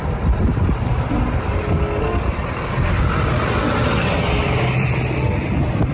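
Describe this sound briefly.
A small tow truck's engine running as it drives slowly past, towing a car on a wheel dolly, with road traffic noise around it.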